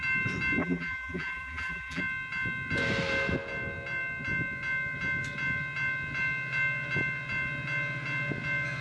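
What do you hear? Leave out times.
Railroad crossing bell ringing rapidly, with the clicks of a passing Amtrak train's wheels on the rails.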